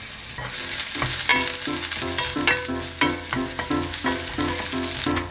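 Sliced green onions sizzling and frying in hot oil in an enamelled cast-iron pan, stirred with a wooden spatula.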